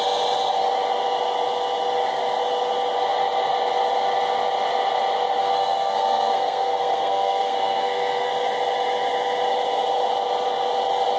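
Handheld hair dryer running steadily, blowing on wet hair: a constant rush of air with a steady motor hum.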